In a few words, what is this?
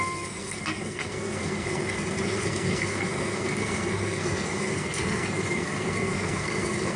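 frying oil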